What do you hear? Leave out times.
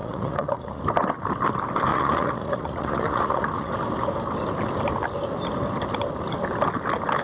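Wind rushing over a bike-mounted GoPro's microphone while riding a Citibike, with a steady run of small clicks and rattles from the bike over the road.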